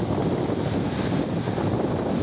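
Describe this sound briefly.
Floodwater released through a dam's open spillway gates, a loud steady rush of falling and crashing water, deepest in the low end.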